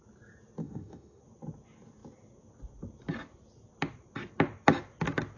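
Kitchen knife chopping fresh alfavaca and chicória herbs on a plastic cutting board: a few scattered knocks at first, then quicker, louder chops in the last two seconds.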